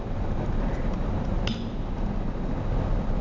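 Steady low hum of the room and sound system, with a sharp click about halfway through and another near the end: laptop keys being pressed.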